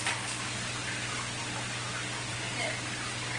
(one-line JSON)
{"title": "Captain Bens, Upper Riccarton, Christchurch, New Zealand - Cooking at Captain Bens take away food", "date": "2013-05-02 18:30:00", "description": "Recorded next to the counter while waiting for an order of Chinese food, using Zoom H4n.", "latitude": "-43.53", "longitude": "172.58", "altitude": "18", "timezone": "Pacific/Auckland"}